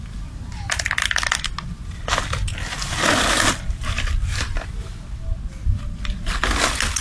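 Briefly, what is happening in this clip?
Thin plastic water bottle crinkling and crackling in repeated bursts as a macaque bites and squeezes it.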